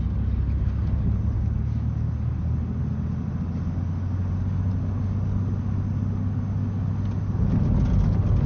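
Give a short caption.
Road and engine noise inside a moving car's closed cabin.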